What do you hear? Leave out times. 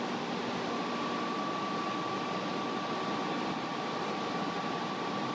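Medium-size hydro turbine and generator set running at speed: a loud, steady machine hum over a dense rush of noise, with two constant tones, one low and one high.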